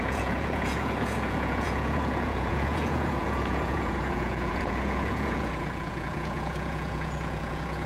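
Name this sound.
car engine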